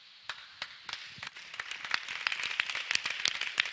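Hand clapping from a group of people, starting with scattered claps about half a second in and building into denser applause.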